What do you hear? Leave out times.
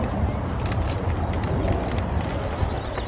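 Irregular clicking of footsteps and English bulldogs' claws on a concrete path as the dogs are walked on leashes.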